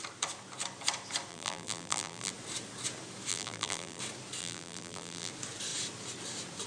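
Handling noise as a Dendoumaru Beast Master 9000 ZB electric fishing reel is fitted onto a rod's reel seat: a run of light clicks and rubbing scrapes over the first five or six seconds, thinning out to a faint steady hiss.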